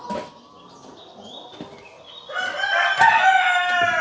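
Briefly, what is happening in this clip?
Chickens.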